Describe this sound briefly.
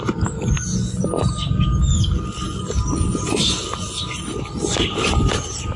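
A macaque chewing and biting a raw cucumber close up, with crisp crunching bites.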